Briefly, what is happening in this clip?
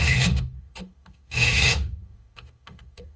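Hand file rasping across the steel teeth of a 10-points-per-inch hand saw as it is sharpened.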